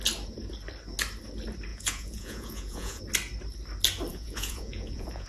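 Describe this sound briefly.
Close-miked chewing of a mouthful of pork curry and rice, with wet mouth clicks and smacks scattered irregularly through it. A low steady hum sits underneath.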